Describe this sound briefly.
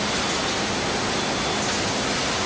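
A loud, steady, even hiss-like noise with no rhythm or distinct tone, holding level throughout.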